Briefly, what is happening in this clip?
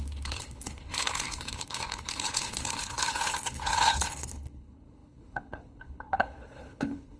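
Small pink balls poured from a plastic container onto a tray of slime and gel balls.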